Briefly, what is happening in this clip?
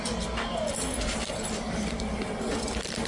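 Keychain metal rings and beads clicking and jingling faintly as they are handled.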